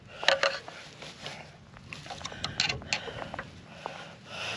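Scattered clicks, taps and scrapes of a screwdriver prying a rubber exhaust hanger isolator off its metal hanger rod, with a quick run of sharp clicks a little past the middle.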